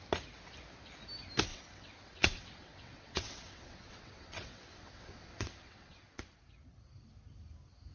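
Hoe chopping into dry, stubbly ground: about eight sharp strokes at an uneven pace of roughly one a second, stopping about six and a half seconds in.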